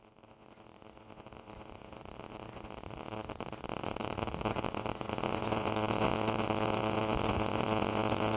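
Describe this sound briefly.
A car approaches and passes on the road, its noise rising to a peak and falling away, over crickets chirping.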